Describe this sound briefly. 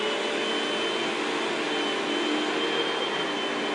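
A 6-gallon, 2.25-horsepower wet/dry shop vacuum switched on, starting abruptly and running with a steady high whine.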